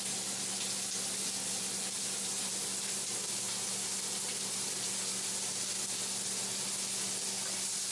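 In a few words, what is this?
frying food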